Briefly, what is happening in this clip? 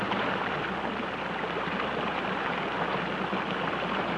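Steady rush of running stream water, with a few brief clicks.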